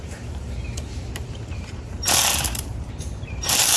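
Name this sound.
electric ratchet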